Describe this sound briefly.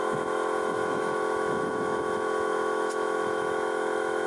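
Electric air-suspension compressor running steadily with a constant hum, charging its air tank toward about 50–60 psi.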